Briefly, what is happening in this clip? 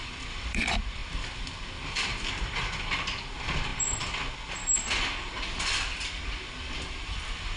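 Ghost train car rolling along its track through a dark ride, a steady low rumble broken by sharp knocks and bangs at irregular intervals.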